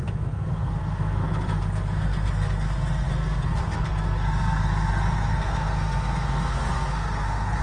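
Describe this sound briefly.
Caterpillar diesel engine of a 1986 Ford LTL 9000 truck running steadily under way, heard from inside the cab.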